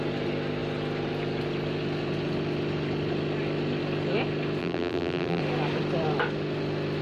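Steady low hum of aquarium air pumps and tank equipment, unchanging throughout, with faint voices in the background.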